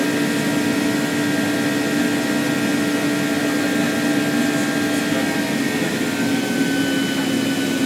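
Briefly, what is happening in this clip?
Boeing 757-300 jet engines heard from inside the passenger cabin during the climb after takeoff.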